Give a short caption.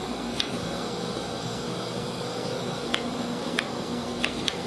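Kitchen knife slicing fresh strawberries on a cutting board.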